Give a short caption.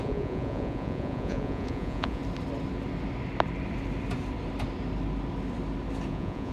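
Alstom Citadis Dualis tram-train running at a steady pace between stops: continuous rumble of wheels on rail with a steady hum, broken by a few sharp clicks.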